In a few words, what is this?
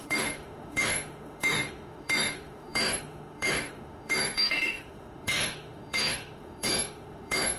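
hammer on anvil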